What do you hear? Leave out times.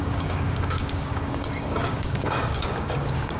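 Metal scaffold ladder being climbed: scattered light clicks and knocks of boots on the rungs and harness hardware and lanyard hooks clinking against the frame.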